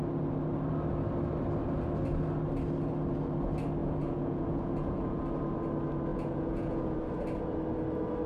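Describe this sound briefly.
Alexander Dennis Trident ALX400 double-decker bus heard from inside the lower deck: the engine and drivetrain hum steadily while the bus runs at speed.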